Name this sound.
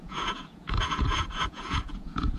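rustling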